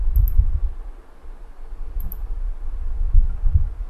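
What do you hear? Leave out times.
Computer mouse clicking.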